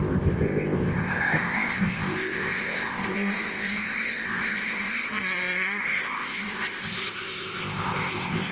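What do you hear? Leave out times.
Rally car engine revving hard, its pitch climbing and dropping again and again with throttle and gear changes as the car powers along a dusty dirt stage.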